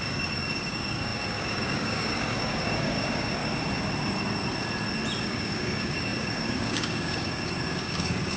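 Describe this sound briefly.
Steady outdoor background noise, a constant rumble and hiss under a high-pitched whine that holds one pitch.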